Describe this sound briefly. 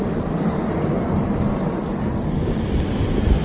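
Wind buffeting the microphone, a loud fluttering low rumble.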